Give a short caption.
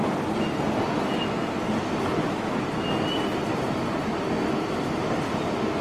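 Inside a New York City Subway R142A car running at speed: steady rumble of wheels on rail.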